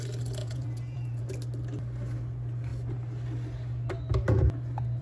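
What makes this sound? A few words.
blender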